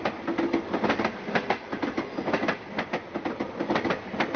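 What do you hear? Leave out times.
A long passenger train passing close at speed behind a Class 20E electric locomotive.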